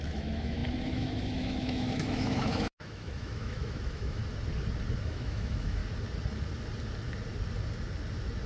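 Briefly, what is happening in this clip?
Steady low rumble of road traffic.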